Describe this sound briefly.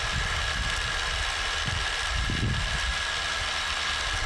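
RC excavator running with a steady whine while it tips soil and stones into a model screener's hopper.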